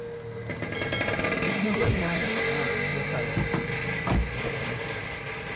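A motor vehicle engine running, suddenly loud about a second in and staying loud, with a few dull knocks over it.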